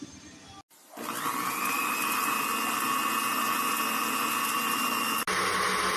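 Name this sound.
blender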